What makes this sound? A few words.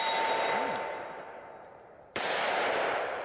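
revolver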